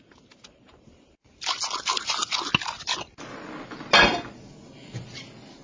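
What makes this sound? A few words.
pouring water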